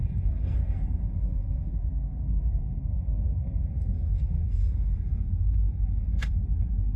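Low rumble of a car driving on a tarmac road, heard from inside the cabin, with one sharp click about six seconds in.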